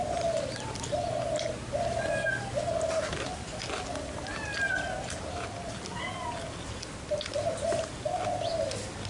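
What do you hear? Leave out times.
A cat meowing over and over in short calls, with birds chirping faintly and a few light clicks.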